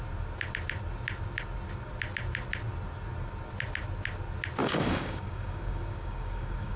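Smartphone on-screen keyboard clicking as it is typed on: about a dozen quick taps in three short runs. About four and a half seconds in, one brief loud whoosh that dies away within half a second.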